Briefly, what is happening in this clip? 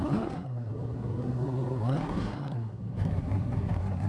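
Drag-racing muscle cars' V8 engines at the starting line, in several short back-to-back clips.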